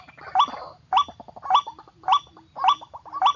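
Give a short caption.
Waterhen calls.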